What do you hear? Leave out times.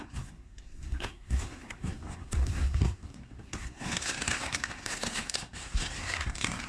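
Packaging crinkling and rustling as it is handled and pulled away from a potted palm, irregular and continuous, with occasional dull knocks.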